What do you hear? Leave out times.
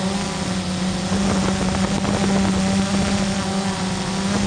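Blade 350 QX quadcopter's brushless motors and propellers buzzing steadily, close to its onboard camera.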